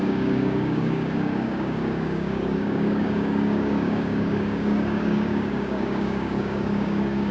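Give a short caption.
Small wooden tour boat's engine running steadily under way, a constant low drone.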